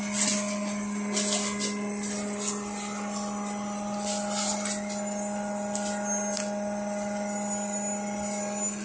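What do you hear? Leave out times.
Interior of a LiAZ-5280 trolleybus with a DK-213 traction motor and rheostat-contactor control, standing with a steady low electric hum and a few sharp clicks.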